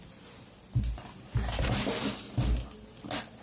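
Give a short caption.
Silicone mould being peeled off a cured resin casting: irregular tearing, crackling and rubbing sounds in bursts as the rubber comes away from the resin.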